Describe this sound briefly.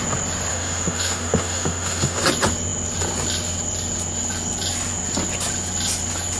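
Cardboard box flaps being torn open by hand.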